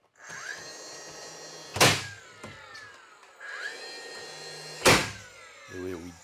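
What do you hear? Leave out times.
Pine tongue-and-groove board being knocked and worked into place around an outlet box: a long run of sharp wooden knocks.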